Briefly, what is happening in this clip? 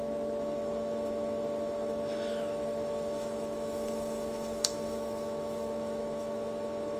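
Steady electrical hum made of several held tones.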